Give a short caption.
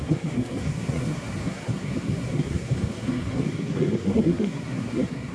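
Wind buffeting the microphone over the rush of ocean surf on a beach.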